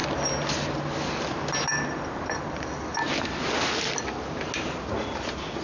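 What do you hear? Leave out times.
Metal parts clinking as drive-belt pulleys and their bolts are handled and fitted onto the front of an engine: about five sharp clinks.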